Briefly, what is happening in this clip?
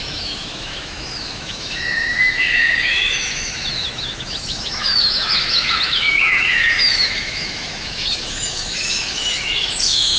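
Several songbirds singing at once, overlapping chirps, trills and warbled phrases.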